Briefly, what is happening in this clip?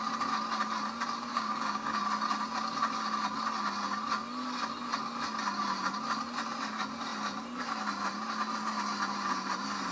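Pampered Chef Deluxe Cooking Blender motor running loud and steady, grinding roasted peanuts into peanut butter while a tamper pushes them down onto the blades. Its pitch wavers slightly now and then as the thickening paste loads the motor.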